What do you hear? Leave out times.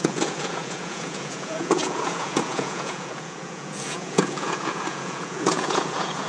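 Tennis racket strikes on the ball during rallies.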